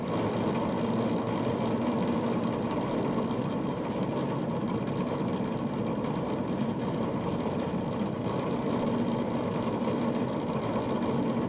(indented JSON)
{
  "title": "Lithuania, Meiliunai, wind power plant",
  "date": "2011-12-10 11:40:00",
  "description": "small self-built wind power plant",
  "latitude": "56.02",
  "longitude": "24.80",
  "altitude": "65",
  "timezone": "Europe/Vilnius"
}